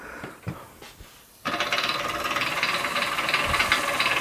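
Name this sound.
steam engine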